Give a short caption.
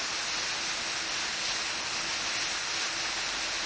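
Several foam-jet fountain nozzles sending frothy water columns splashing steadily back into a pool, a constant rushing hiss.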